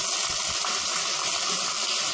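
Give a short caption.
Water pouring down in a steady, unbroken rush.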